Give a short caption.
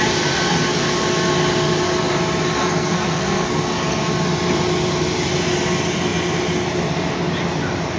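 A train running.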